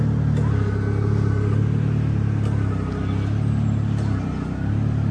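Off-road car engine running steadily, a low engine hum with no sharp changes.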